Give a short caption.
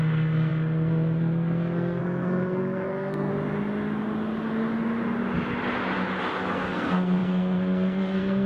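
Two sports cars accelerating past one after the other out of a corner, each engine climbing steadily in pitch as it pulls away, over tyre noise.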